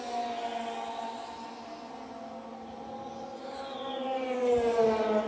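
Open-wheel race car engine heard from a distance, a faint pitched note that dips in the middle and then swells near the end, its pitch falling as the car passes.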